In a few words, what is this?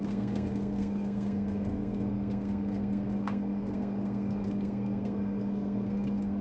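hum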